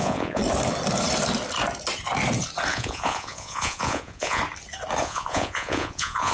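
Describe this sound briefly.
Hard clear ice crunched and chewed between the teeth: an irregular run of sharp cracks and crunches.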